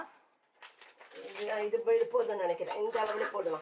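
Metal kitchen utensils and pans clinking and clattering at a gas stove, in a string of short, sharp knocks starting about a second in.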